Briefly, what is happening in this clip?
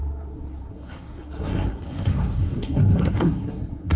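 Steady low hum inside the elevator car.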